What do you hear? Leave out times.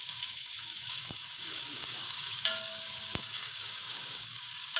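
Sliced onions and garlic sizzling steadily in hot oil in a pot.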